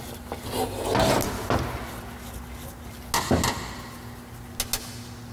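Small sharp metal clicks and taps as screws are taken off a carburetor's top and set down on the workbench: three about a second in, two more about halfway through, and a quick pair near the end.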